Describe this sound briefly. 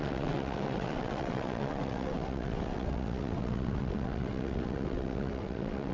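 Lake waves breaking and washing against the shoreline rocks, a steady surf with wind buffeting the microphone.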